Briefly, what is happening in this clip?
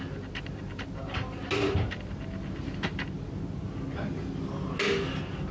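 A few sharp knocks and clunks in a small tiled bathroom.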